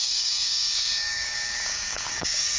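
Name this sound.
tattoo machine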